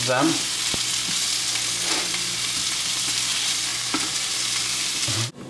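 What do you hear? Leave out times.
Ground turkey patties sizzling in an oiled nonstick frying pan while a wooden spatula scrapes and taps in the pan as they are flipped.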